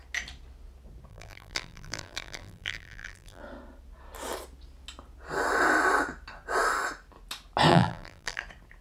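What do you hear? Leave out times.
Close-miked eating sounds: chewing and lip smacking with clicks and scrapes of utensils on the bowl.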